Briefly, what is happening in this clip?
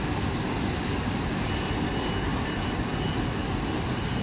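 Crickets chirping in a steady, even rhythm over a constant low rumble of background noise.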